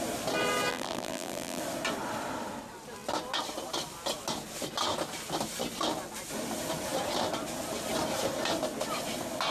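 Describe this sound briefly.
Metal ladle clanking and scraping against a steel wok as noodles are stir-fried, over a steady sizzle of frying.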